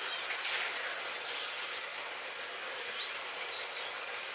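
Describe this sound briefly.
A steady, high-pitched insect chorus droning without a break, with a few faint short chirps over it.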